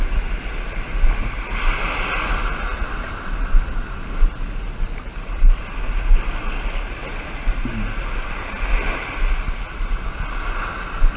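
Wind buffeting the microphone and small surf waves washing onto the beach, the wash swelling and fading twice. A single sharp knock comes a little before five and a half seconds in.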